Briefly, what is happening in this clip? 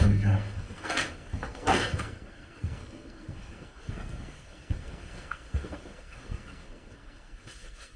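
Footsteps over rubble and scattered debris on a floor.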